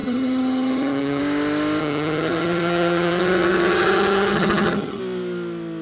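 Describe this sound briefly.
Porsche 718 GT4's 4.0-litre naturally aspirated flat-six making a full-throttle dyno pull.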